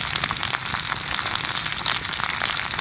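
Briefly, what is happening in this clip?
Chicken wings sizzling on a flat rock heated by a wood fire, with the fire crackling: a steady hiss full of small pops and clicks.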